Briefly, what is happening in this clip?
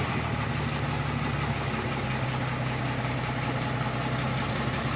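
Truck engine running steadily while the truck's crane lowers steel lattice tower sections off its bed.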